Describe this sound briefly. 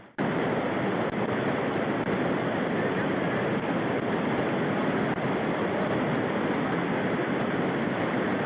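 Shallow river rapids rushing over rocks, a steady, even roar of fast water close to the microphone.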